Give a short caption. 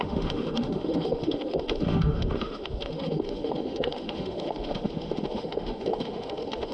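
Muffled underwater sloshing and gurgling of water around a submerged camera, swelling and fading irregularly, with scattered faint clicks.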